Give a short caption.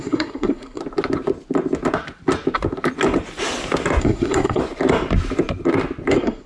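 Irregular small metallic clicks and light knocks as the gas pedal assembly's 10 mm mounting bolts are worked loose and handled.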